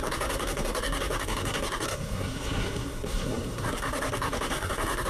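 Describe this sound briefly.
Faber-Castell Polychromos coloured pencil scratching on paper in quick, short strokes, pausing briefly a few times.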